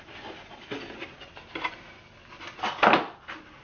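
Wooden wine case being handled and opened: a few light knocks and rubs of wood, then a louder wooden clunk with a scrape about three seconds in.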